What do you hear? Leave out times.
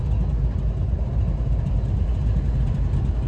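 Diesel-electric freight locomotive idling with a steady low rumble.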